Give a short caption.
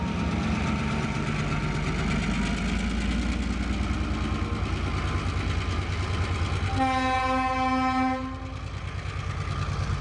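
TasRail 2010 class diesel locomotive working hard as it pulls a cement train past, its engine running with a steady low throb.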